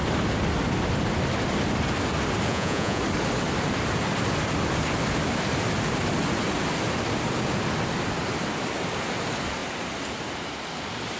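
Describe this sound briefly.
Ocean surf washing up over sand and around rocks, swelling and ebbing in two long surges.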